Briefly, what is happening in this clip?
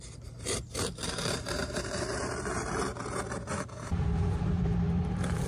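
Utility knife slicing through carpet along a wooden board.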